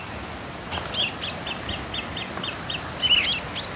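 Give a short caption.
Birds chirping and trilling in short scattered calls over a faint, steady rush of surf breaking at the foot of the cliffs.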